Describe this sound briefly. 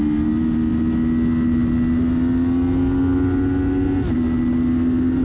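Kawasaki Ninja 400 parallel-twin engine running hard on a race track. Its pitch sags and climbs through corners and steps abruptly several times with gear changes.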